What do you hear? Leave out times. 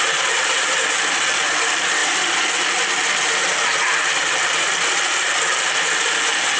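Battery-powered motor driving the 3D-printed robot leg's plastic gear train. The leg moves slowly with a loud, steady grinding of dry, ungreased gears.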